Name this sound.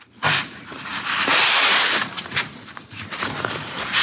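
pry tool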